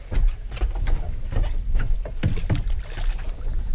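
A small fishing boat's open deck at sea: a steady low rumble, with a string of knocks and taps from fishing tackle being handled. The two loudest knocks come close together about two and a half seconds in.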